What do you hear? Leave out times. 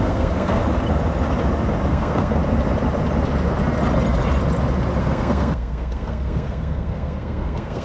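Komatsu D65P crawler bulldozer's diesel engine running with a dense mechanical clatter.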